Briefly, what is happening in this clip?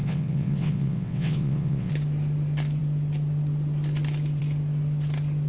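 A small kitchen knife cutting through a bunch of fresh parsley held in the hand.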